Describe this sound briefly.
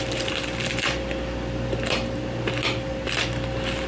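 Sheets of roasted seaweed being torn by hand and handled, crinkling, with a few sharp clicks spread through.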